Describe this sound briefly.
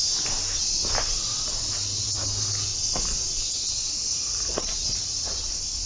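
Footsteps walking at a steady pace on a paved path, under a constant high-pitched drone of insects.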